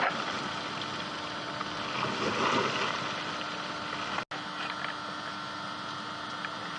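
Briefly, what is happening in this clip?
Subaru Forester XT driving slowly over a muddy, snowy off-road trail: a steady engine hum with tyre and mud noise.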